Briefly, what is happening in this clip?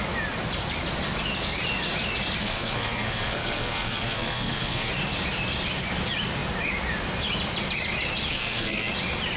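Dawn chorus: many songbirds singing at once in quick, overlapping chirps and warbled phrases, over a steady low hum.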